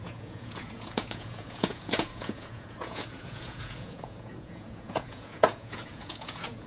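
Trading-card boxes and packaging handled by hand: scattered light taps, rubs and crinkles of cardboard and plastic, with a sharper knock about two-thirds through.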